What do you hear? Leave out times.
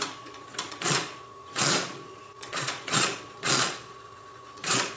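Industrial sewing machine stitching upholstery material slowly.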